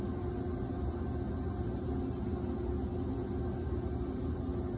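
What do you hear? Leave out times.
HEM VT140HA-60 vertical band saw running with no workpiece in the cut: a steady low hum from the motor and blade drive, with a constant tone over it.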